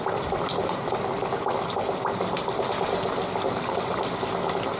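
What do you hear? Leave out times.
Hand-shaped spinach and potato pakoras frying in hot cooking oil in a pan.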